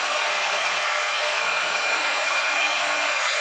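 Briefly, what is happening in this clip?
CNC router spindle running at high speed while carving wood: a steady high hiss with a thin, constant whine.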